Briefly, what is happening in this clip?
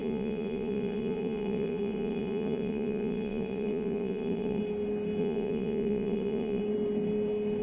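TBK 958A laser marking machine's drive motor whining steadily as the machine measures and sets its focus by itself.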